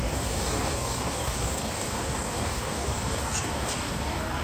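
Steady low rumble and hiss of a truck stop lot among parked semi-trucks, with wind buffeting the microphone; no single event stands out.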